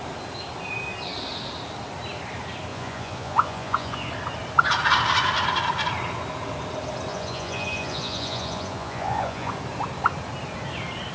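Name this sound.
wild turkey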